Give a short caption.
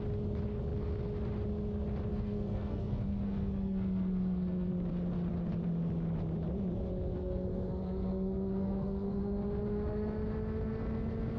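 Motorcycle engine running at highway cruising speed.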